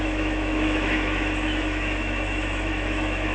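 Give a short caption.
Steady low hum with a faint steady tone above it, unchanging throughout.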